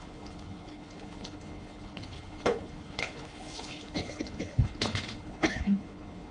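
Oil sizzling steadily in a stainless-steel kadai with garlic, curry leaves and dried red chillies frying for a tempering. Between about two and a half and five and a half seconds in, a metal spoon stirs and knocks against the pan several times.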